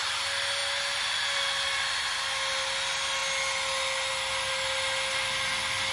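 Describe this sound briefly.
Corded compact trim router running at full speed, its bit cutting a circular groove in a wooden board as it is swung around on a trammel arm. A steady high motor whine, its pitch wavering slightly as the bit takes load, over the noisy rasp of the cut.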